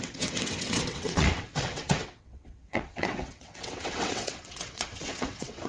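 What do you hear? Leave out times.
Paper crinkling and rustling from a brown paper bag and gift wrap.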